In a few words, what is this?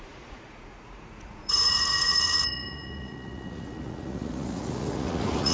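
bell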